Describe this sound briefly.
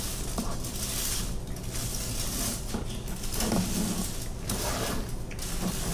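Aluminium foil crinkling and rustling in repeated irregular bursts as it is pulled out from under pizza and chicken wings and pushed aside.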